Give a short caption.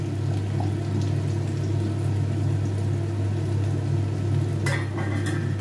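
Chopped onions frying in mustard oil in a steel kadai: a steady sizzle over a low hum.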